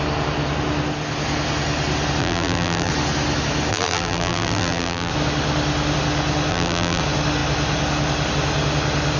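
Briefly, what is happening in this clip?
Steady rushing roar with a low hum from a glass lampworking torch burning as glass is worked in its flame.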